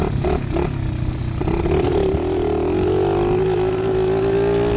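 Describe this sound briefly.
Small pit bike engine riding under repeated bursts of throttle, its pitch climbing as it pulls and dropping in short breaks where the throttle is closed.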